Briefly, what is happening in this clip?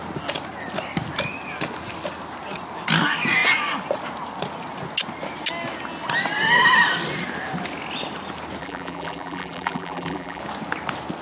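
Hoofbeats of a ridden horse cantering round a show-jumping course, with a few sharp knocks.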